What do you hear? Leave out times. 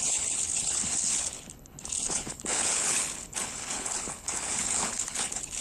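Clear plastic packets crinkling and rustling as a hand rummages through and handles a pile of packaged cloth face masks.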